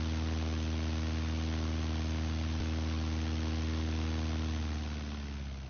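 Citabria's Lycoming O-320 four-cylinder aircraft engine, run without its cowling, turning the propeller at a steady speed. About four and a half seconds in it winds down as it is shut off, its pitch sliding lower and the sound fading.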